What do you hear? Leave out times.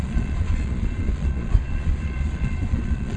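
A loaded coal train's cars rolling past at steady speed: a continuous rumble of steel wheels on the rails, with clicking over the rail joints.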